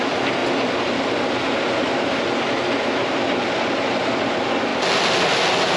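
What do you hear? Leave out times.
Case IH 6088 combine running steadily while harvesting corn, its Drago corn head taking in the rows.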